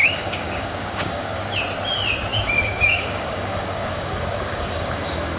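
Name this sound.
bird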